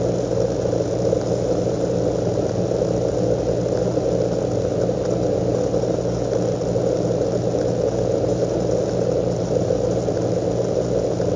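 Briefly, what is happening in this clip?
Steady low hum with a faint even hiss and no distinct events: room tone.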